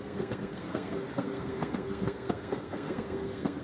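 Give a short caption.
Steam-hauled passenger train running along the line, its coach wheels clicking and clattering over the rail joints, heard close up from an open carriage window.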